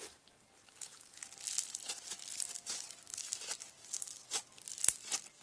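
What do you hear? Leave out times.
Crunchy, cloud-textured Cotton Candy Crispy Cup slime being squished and pressed by hand, crackling and popping.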